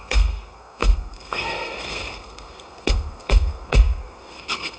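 Sharp blows on wood, chopping or knocking: two single strikes, then three in quick succession a little after three seconds in, with a brief scraping rustle between them and two fainter knocks near the end.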